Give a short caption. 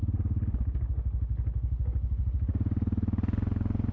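Off-road vehicle engine running under way along a trail, its pitch rising and falling a little with the throttle.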